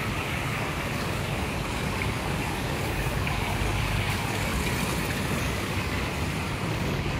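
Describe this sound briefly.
Steady rush of water running from a swimming pool's water feature.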